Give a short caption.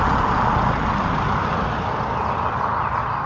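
A car driving in with its engine note falling as it slows.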